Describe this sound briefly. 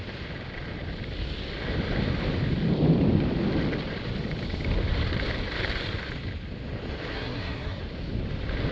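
Wind rushing over a helmet-mounted camera's microphone while skiing downhill, mixed with the hiss and scrape of skis on icy, freshly groomed snow.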